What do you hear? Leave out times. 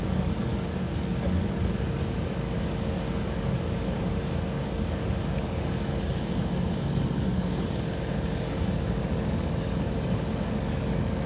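Iveco Crossway city bus running steadily: an even low engine and road rumble with a constant hum above it.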